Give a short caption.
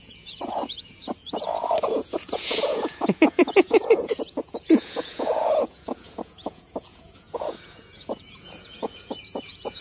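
A broody hen clucking in short low clucks among her newly hatched chicks, which peep in short high chirps.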